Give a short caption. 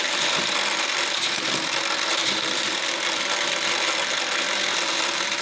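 Motorised booster of a toy car racetrack whirring steadily, with small toy cars clicking and rattling along the plastic track.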